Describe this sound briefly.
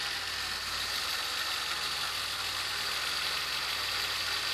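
DeLorean DMC-12's 2.85-litre PRV V6 idling steadily, heard from the open engine bay, with a strong hiss over the even low pulse of the exhaust. The engine has just had its original fuel lines replaced and now runs smoothly after a rough start.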